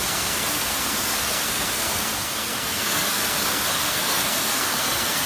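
Fast-flowing stream rushing over rocks: a steady, even rush of water with no break.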